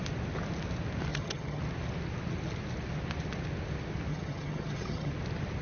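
Fire crackling, with sparse sharp pops over a steady low rumble.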